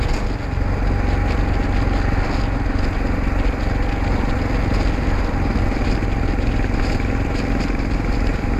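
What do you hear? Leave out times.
Yamaha XT660X single-cylinder four-stroke engine and exhaust running steadily at road speed, heard from the rider's seat with wind rush.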